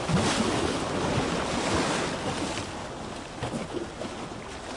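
Recorded ocean-water ambience playing as an AR scene's background sound: a steady rush of water noise that swells in loudness over the first couple of seconds, then eases a little, with small low bubbling blips through it.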